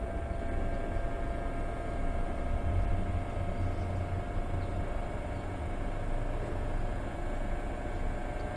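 A Chinese diesel parking heater's fan running just after start-up: a steady whine over a low rumble, edging up slightly in pitch near the end.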